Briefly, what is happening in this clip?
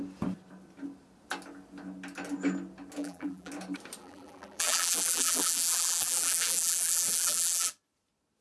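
Clicks and knocks of hands handling a linden crotch blank and the metal lathe chuck, with a faint low hum under them.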